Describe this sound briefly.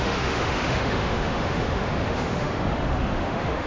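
Ocean surf washing and breaking over the shallows in a steady rush, with wind buffeting the microphone.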